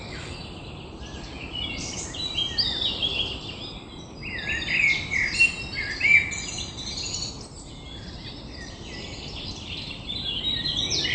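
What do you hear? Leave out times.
Woodland birdsong: several birds singing at once, a dense chorus of short chirps and trills, over a steady low background hiss.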